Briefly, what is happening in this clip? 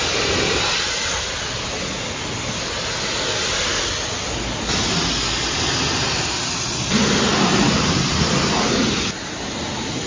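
Self-service car wash high-pressure wand spraying water onto a car's body, a steady hiss of spray with water spattering as the soap foam is rinsed off.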